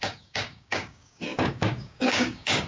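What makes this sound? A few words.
wood strikes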